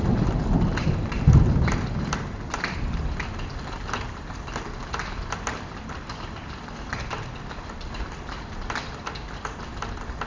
Vila de Gràcia, Barcelona, Barcelona, España - RAIN03112014BCN 03
Raw recording of rain.
Barcelona, Barcelona, Spain, 3 November 2014